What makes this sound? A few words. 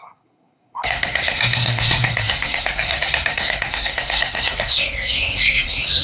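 birds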